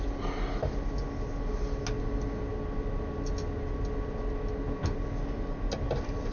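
A long screwdriver turning screws in the plastic back cover of a Dell E177FPb LCD monitor, giving a scatter of light, irregular clicks and a short scrape near the start, over a steady background hum.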